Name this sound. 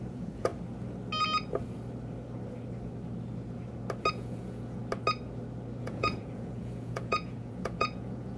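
battery charger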